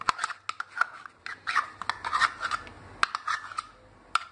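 A metal spoon scraping butter out of a plastic bowl onto a plate: a quick run of short scrapes and sharp taps.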